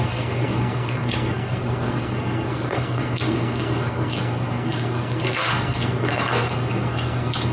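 Eating at a table: a metal fork and spoon clicking and scraping in a plastic food container, with mouth sounds of chewing, the loudest clicks a little past halfway. A steady low hum runs underneath.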